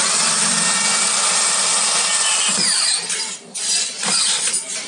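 Corded Bosch hand drill boring into stainless steel with a greased 8 mm bit, widening a 3.5 mm pilot hole; the bit grinds steadily through the metal for about three and a half seconds. The drill is then stopped and run again in a few short spurts before it stops near the end.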